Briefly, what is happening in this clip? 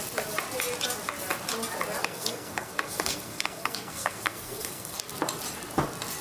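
Food sizzling on a large flat-top teppan griddle, with a metal spoon clinking and scraping in a metal bowl as shredded cabbage is stirred. Many quick clicks of metal utensils run through it.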